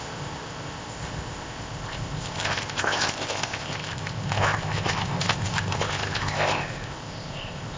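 Hooked brown trout splashing and thrashing at the river surface: a quick crackle of splashes from about two and a half seconds in, dying away about six and a half seconds in.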